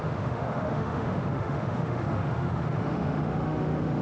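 Steady road traffic noise: engines and tyres of passing vehicles.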